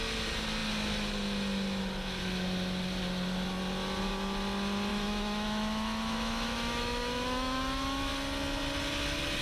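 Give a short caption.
Sport bike engine running hard at track speed over a steady rush of wind and road noise.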